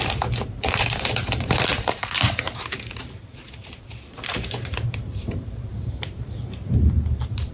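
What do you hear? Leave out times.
Crinkling and rustling of thin clear plastic blister packaging as a Nendoroid figure and its parts are handled, with scattered small clicks of plastic pieces.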